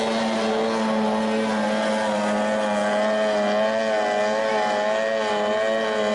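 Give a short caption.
30 hp outboard engines on tunnel racing boats running at full throttle. Their high engine note holds steady in loudness while its pitch wavers up and down.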